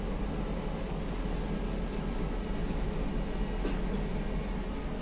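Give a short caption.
Cabin noise of an SVARZ-MAZ-6275 trolleybus under way: a steady low rumble from tyres and running gear with a faint, even hum from the electric drive.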